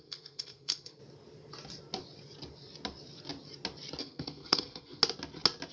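A spoon stirring Kool-Aid in a plastic pitcher, clicking against the sides. The clicks are light and sparse at first, then louder and regular at about four a second from about three and a half seconds in.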